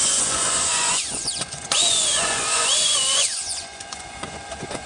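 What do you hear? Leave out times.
Handheld power tool cutting into cinder block.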